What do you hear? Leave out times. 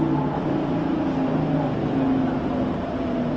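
Electric trolleybus heard from inside the cabin: the traction motor's whine over road noise, its pitch drifting slowly down.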